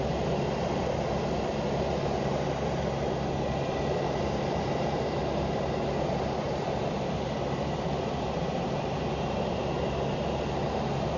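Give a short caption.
Helicopter engine and rotor noise heard from inside the cabin: a steady, loud drone with a low hum.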